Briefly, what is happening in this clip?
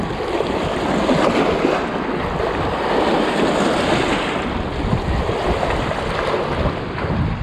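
River water lapping and splashing against shoreline rocks, with wind buffeting the microphone.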